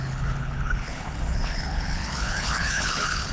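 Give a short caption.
A 1/16-scale HSP Vortex Mini electric RC buggy driving over skate-park concrete. Its motor whines, rising and falling in pitch as the throttle changes, over the steady scrape and rattle of its small tyres and chassis on the concrete. A few sharp knocks come from the car landing or striking the ramps.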